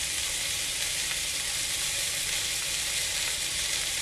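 Beef smash-burger patty and halved burger buns sizzling steadily in a frying pan, the buns toasting in the meat's rendered fat.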